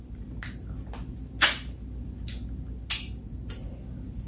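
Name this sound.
mouth chewing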